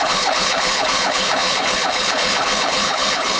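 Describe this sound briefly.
Freshly rebuilt Fiat 500 F 499cc air-cooled two-cylinder engine being started for the first time: several short bursts of starter cranking with pauses between them while fuel comes through to the carburettor.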